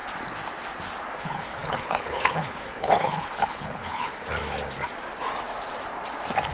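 Dogs wrestling and romping in snow: paws scuffing and crunching in the snow with irregular thumps, busiest in the middle.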